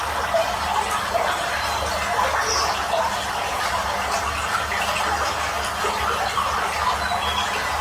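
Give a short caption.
Steady trickling, running-water sound with small drip-like blips scattered through it, over a faint low hum.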